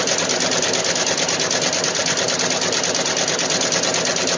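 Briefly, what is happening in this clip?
Feiyue multi-needle embroidery machine running, stitching a patch with a steady, unbroken mechanical chatter.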